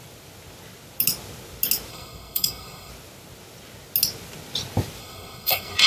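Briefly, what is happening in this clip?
Sharp computer mouse clicks, about eight of them spaced irregularly.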